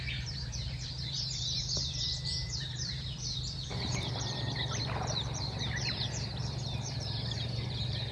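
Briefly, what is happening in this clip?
Birds chirping and calling, many short high notes, over a steady low hum.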